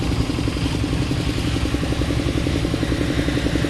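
Concrete vibrators running steadily: external plate vibrators clamped to the steel girder formwork and a needle vibrator, giving a continuous mechanical hum with a fast rattle. They are compacting freshly poured concrete so that it settles without honeycombing.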